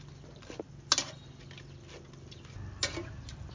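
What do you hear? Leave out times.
Food-preparation handling sounds: liquid swished and strained in a metal cooking pot and through a wire-mesh sieve, with a few sharp knocks of utensils against the vessels.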